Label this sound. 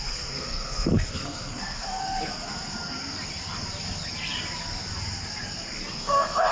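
rooster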